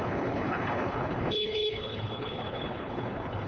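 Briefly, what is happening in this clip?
Raymond 8410 walkie rider 24-volt electric pallet truck in use.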